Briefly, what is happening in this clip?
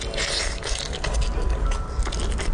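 Close-miked biting and chewing of a cola-braised chicken wing, a steady run of short, sharp wet clicks and smacks.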